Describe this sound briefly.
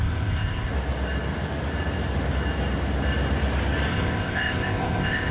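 Approaching Norfolk Southern diesel train, its rumble growing steadily louder.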